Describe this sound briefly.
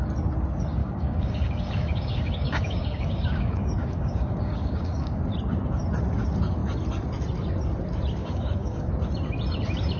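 A dog making high, pitched vocal sounds in several short spells, over a steady low rumble.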